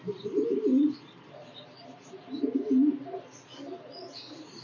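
Domestic high-flyer pigeons cooing: two bouts of low, wavering coos, the first about half a second in and the second about two and a half seconds in.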